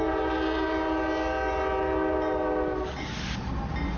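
Multi-note air horn on Norfolk Southern rebuilt Dash 9-44CW / AC44C6M locomotive #4480, sounding one long blast of about three seconds that cuts off suddenly. After it, the rumble of the lead diesel locomotives passing close by.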